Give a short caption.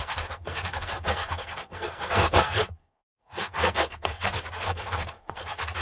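A dark pencil scratching across sketchbook paper in rapid back-and-forth shading strokes.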